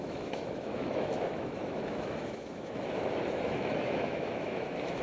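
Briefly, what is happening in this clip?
Mountain bike riding fast over a rocky dirt singletrack.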